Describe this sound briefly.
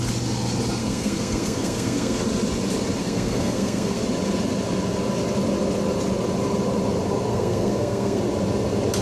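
Dishwasher drain pump running with a steady low hum, pumping out sudsy water left by too much regular dish soap.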